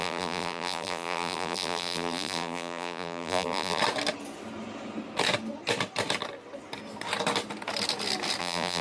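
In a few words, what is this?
plastic toy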